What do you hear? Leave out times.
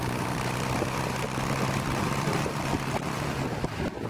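1981 BMW R65's air-cooled flat-twin engine accelerating up through the gears.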